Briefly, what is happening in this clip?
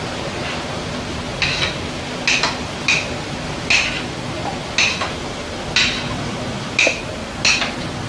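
Knife blade clicking against hard floor tiles again and again while spilled food is scraped up.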